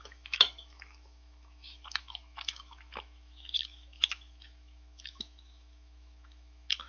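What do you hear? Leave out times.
Close-miked chewing of curry and rice.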